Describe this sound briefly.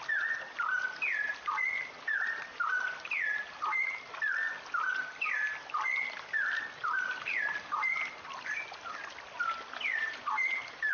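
Female straw-headed bulbul (cucak rowo) calling in a long unbroken 'ropel' string.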